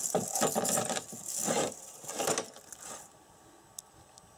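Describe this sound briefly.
Old copper winding wire being pulled and unwound off the field coil of a Honda CB650 alternator rotor, jingling and rattling against the steel rotor shell.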